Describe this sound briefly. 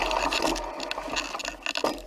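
Mountain bike rolling over a dirt forest trail: a steady low rumble of tyres and air with the bike's rattles and clicks.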